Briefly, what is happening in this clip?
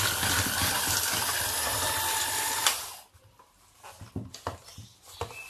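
Electric hand mixer creaming butter in a plastic bowl.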